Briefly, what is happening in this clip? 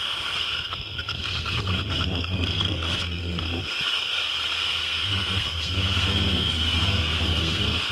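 Experimental musique concrète built from several tracks layered on tape, with no samples or effects. A dense texture of a steady high band over a low pulsing drone, with voice-like sounds mixed in, thinning out briefly a few times.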